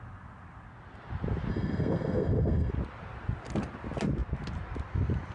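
Wind and handling rumble on the phone microphone for a couple of seconds, then two sharp clicks about three and a half seconds in from a car's rear door latch and handle as the door is opened.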